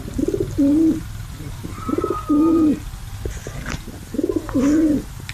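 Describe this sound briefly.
Domestic pigeons cooing.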